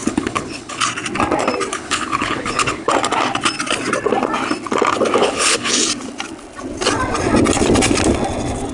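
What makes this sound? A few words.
wet clay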